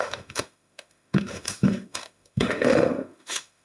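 Hands handling cut pieces of paper and cardstock on a tabletop: a few soft taps and rustles, with one louder thump and rustle about three seconds in.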